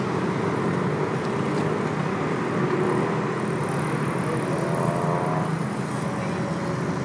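Steady dense road traffic on a multi-lane city avenue: the engines and tyres of passing vehicles blend into one continuous noise.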